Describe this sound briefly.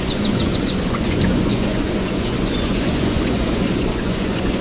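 Steady low background rumble.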